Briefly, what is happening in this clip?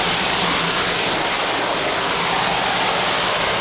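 Vacuum cleaner running with a Wessel-Werk RD285 floor nozzle on the hose.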